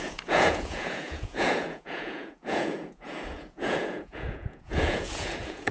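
A person breathing hard, panting in and out about once a second.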